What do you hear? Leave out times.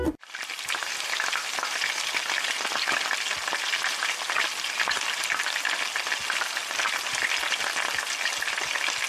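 Hot oil sizzling and crackling densely as food deep-fries in a wok.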